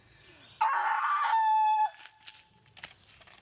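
One loud, harsh cry about a second long, starting rough and ending on a held steady note that cuts off sharply.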